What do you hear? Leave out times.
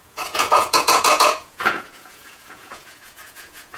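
Paintbrush scrubbing and dabbing thick red acrylic paint onto a canvas board.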